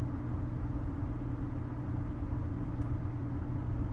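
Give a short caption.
Brastemp Vantage top-load washing machine spinning its drum: a steady motor hum and rumble with no break or change in pitch.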